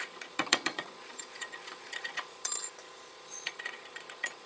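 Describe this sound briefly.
Metal hand tools clicking and clinking against a car's brake caliper bracket as it is unbolted: scattered sharp metallic clicks and knocks at an uneven pace.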